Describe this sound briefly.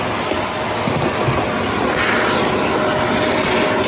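Upright vacuum cleaner running on carpet with a steady motor whine and scattered small knocks and bumps.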